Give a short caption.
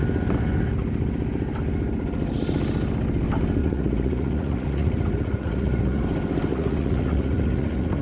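Sailboat's auxiliary engine running steadily: a continuous low drone with several steady whining tones over it.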